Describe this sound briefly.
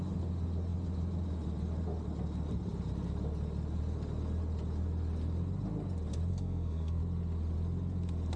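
Dodge M37 truck's flathead inline-six engine running steadily at low speed as the truck crawls along a dirt trail.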